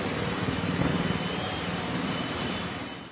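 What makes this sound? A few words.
road traffic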